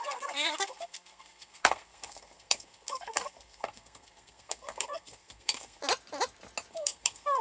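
Metal spoon clinking and scraping against a porcelain bowl as a dressed cucumber salad is stirred, giving sharp, irregular clinks.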